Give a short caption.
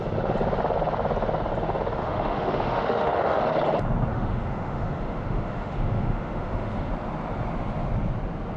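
UH-60 Black Hawk helicopter hovering and flying low, a steady rotor beat and engine rush.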